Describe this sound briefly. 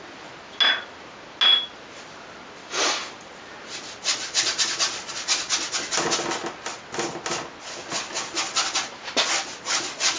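Paintbrush scrubbing oil paint onto a canvas in runs of quick, short strokes.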